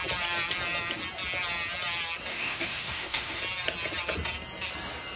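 Dremel rotary tool running as it grinds down a Newfoundland dog's nails, its whine wavering in pitch as the grinding head presses on the nail. There is a single knock near the end.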